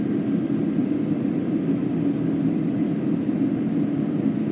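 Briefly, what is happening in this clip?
Steady cabin noise inside a Peach Aviation Airbus A320 on approach: an even, low rumble of jet engines and airflow heard from a window seat over the wing.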